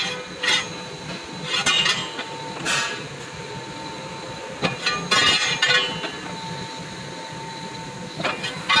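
Sheet steel clanking and scraping as it is fed through the rollers of a three-roll plate bending machine. The clatter comes in irregular bursts, several in a row, over a faint steady hum.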